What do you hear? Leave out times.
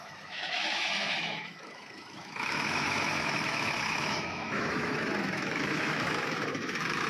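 Diesel farm tractor engine running hard under load as it reverses a loaded sand trolley through mud.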